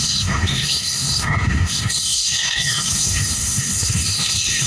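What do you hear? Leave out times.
Turning gouge cutting a wooden bowl blank spinning on a lathe: a rough, rattling scrape of the tool biting into the wood and throwing off shavings.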